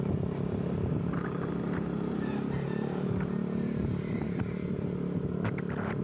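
Motorcycle engine running steadily under way, with a few short clicks near the end.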